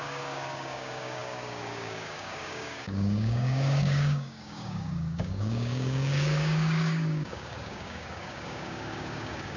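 Off-road SUV engine revving hard under load as the vehicle climbs a slope, its pitch rising, dipping briefly and rising again for about four seconds. A steadier, quieter engine sound comes before and after.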